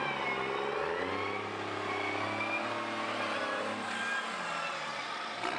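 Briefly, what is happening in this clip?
New Holland T6080 tractor's six-cylinder diesel running through an open straight exhaust pipe, revved up and down several times.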